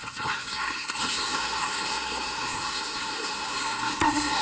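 Warm oil in a steel pot sizzling steadily as the first pieces of bone-in mutton are laid in. One sharp knock sounds a little past four seconds.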